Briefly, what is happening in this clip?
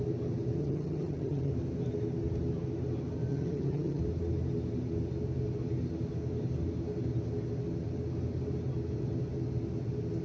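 ATR 72 turboprop engine and propeller running steadily, heard from inside the passenger cabin: a loud, even drone made of several low steady tones.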